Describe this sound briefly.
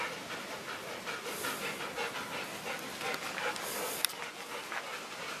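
Bouvier des Flandres dogs panting hard while they play, a steady run of quick rough breaths.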